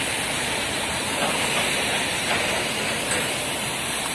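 Heavy downpour: the steady, even hiss of pouring rain.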